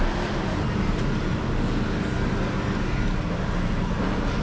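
Steady mechanical background noise of a working scrap-metal yard, machinery and vehicles running, with a faint steady hum for a couple of seconds in the middle.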